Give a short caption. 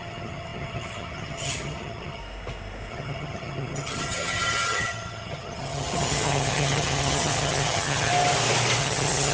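Diesel-hauled passenger train running as it gathers speed after departure, with a steady low rumble.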